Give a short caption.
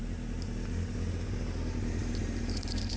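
1995 Honda CBR600F2's inline-four engine idling steadily through an aftermarket Nikko silencer.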